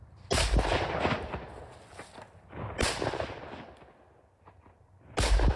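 Three shotgun blasts about two and a half seconds apart, each trailing off in a short echo.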